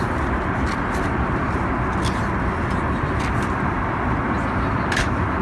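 Steady cabin noise of an Airbus A380 airliner in flight, with a few faint paper rustles and clicks as the pages of a printed menu are turned; the sharpest click comes about five seconds in.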